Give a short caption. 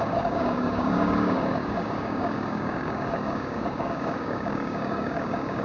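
Motorcycle engine running on the move.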